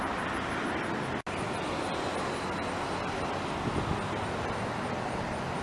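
Steady road traffic noise with no clear tones, cut off for an instant about one and a half seconds in.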